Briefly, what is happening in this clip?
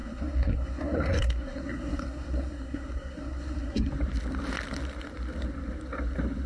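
Paper Tiger catamaran hull driving through choppy water at speed.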